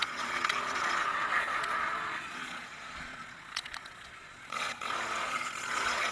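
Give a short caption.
Dirt bike engine heard close up, revving hard and easing off again and again as the bike accelerates down straights and slows into turns, with a few sharp clicks along the way.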